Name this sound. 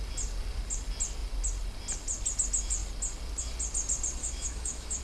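animal calls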